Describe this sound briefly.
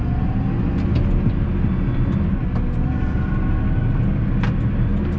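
Massey Ferguson 7718S tractor's six-cylinder diesel engine and drivetrain running steadily under load, heard from inside the cab, with a whine whose pitch shifts a few times and occasional light ticks.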